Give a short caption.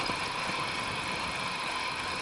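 Steady riding noise of a bicycle on an asphalt city street, getting gradually quieter.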